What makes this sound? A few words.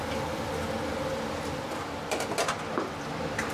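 utensil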